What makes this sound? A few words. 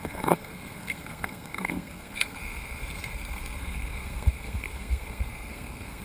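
kayak paddle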